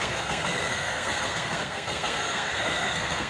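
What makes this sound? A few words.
steam train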